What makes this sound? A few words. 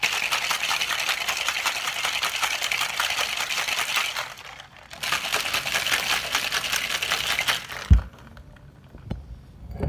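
cocktail shaker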